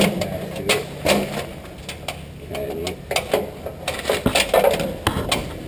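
Footsteps and knocks on a metal grating walkway: scattered, uneven clicks and clanks, coming thickest about four to five seconds in.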